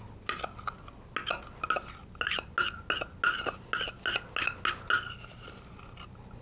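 Metal spoon knocking and scraping inside a plastic measuring cup, clearing thick peanut butter out into a bowl: a string of sharp clicks, each with a short ring, two or three a second, stopping about four and a half seconds in.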